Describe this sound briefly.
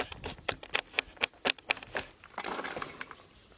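Knife chopping quickly on a wooden cutting board.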